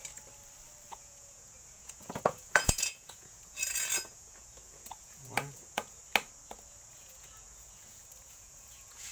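A few scattered sharp knocks and clinks, loudest in a quick cluster about two and a half seconds in, with a short rustling burst just after and a few single knocks later. A steady high insect drone runs underneath.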